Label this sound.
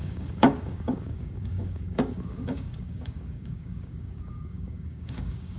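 paint gauge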